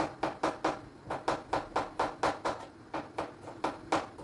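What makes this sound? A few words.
knife chopping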